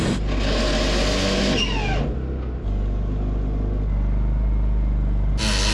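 Corded electric drill boring bolt holes through a steel boat hull at a porthole flange, the bit lubricated with oil. The motor runs steadily, with louder grinding of the bit cutting in near the start and again near the end.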